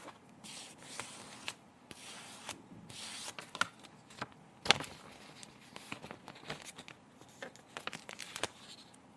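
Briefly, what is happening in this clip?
Paper stickers being peeled from a glossy sticker sheet in short crackling rips, the sheet crinkling as it is bent and handled.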